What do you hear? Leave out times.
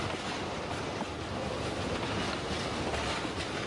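Long freight train of tank wagons and hoppers rolling past, wheels clattering over the rail joints in a steady clickety-clack.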